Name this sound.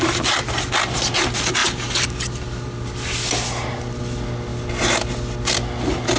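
scissors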